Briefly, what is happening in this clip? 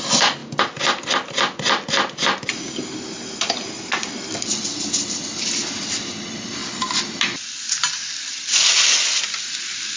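Cooking sounds: metal utensils clinking and scraping on cookware in many quick, irregular strokes.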